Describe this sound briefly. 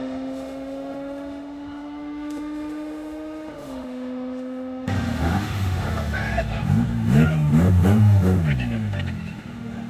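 BMW 535i's turbocharged inline-six launching hard from a standstill and accelerating away.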